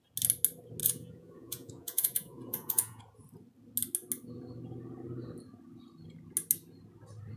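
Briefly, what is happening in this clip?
Micrometer being turned down onto a valve spring clamped at coil bind in a vise, giving short sharp metallic clicks, mostly in groups of two or three, while the spring's bound length is measured.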